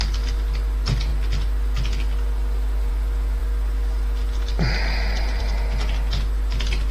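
Computer keyboard keys tapped in short irregular runs as a password is typed, with a brief breath-like hiss about four and a half seconds in, over a steady low hum.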